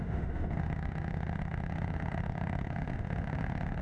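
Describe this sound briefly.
Harley-Davidson V-twin engine running steadily as the motorcycle cruises on the road.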